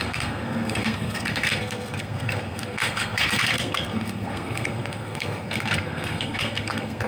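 Irregular light plastic clicks and rattles from a battery quartz clock movement being handled and turned in the hands, with a cluster of louder clicks about two and a half seconds in.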